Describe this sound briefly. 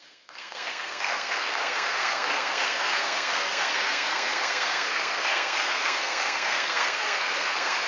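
Audience applauding: a few scattered claps.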